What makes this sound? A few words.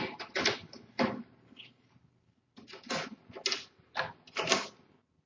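clicks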